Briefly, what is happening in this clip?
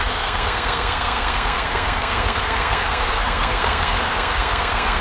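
Steady rain pattering on a van's roof and windows, heard from inside.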